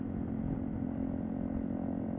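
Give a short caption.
Honda CRF250L's single-cylinder four-stroke engine running at a steady cruise, heard from the rider's seat with tyre and road noise from the gravel underneath.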